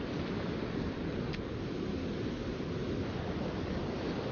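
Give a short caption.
Steady rushing noise of wind on the microphone and flowing river water, heaviest in the low end.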